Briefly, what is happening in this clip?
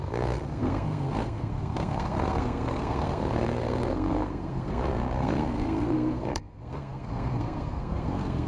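Motocross bikes riding a dirt track, their engines revving up and easing off again and again.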